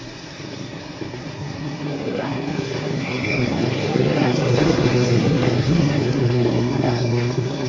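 A motor vehicle passing close by: engine and road noise that build over several seconds, loudest in the second half, then ease off a little.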